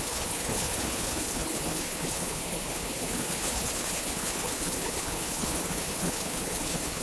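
Steady, even rushing noise with no distinct events.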